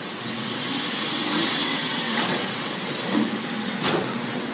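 Vending machine's vacuum suction arm running: a steady motor hum and airy hiss of suction as the nozzle grips an ice cream and lifts it, with a few clicks from the arm mechanism in the second half.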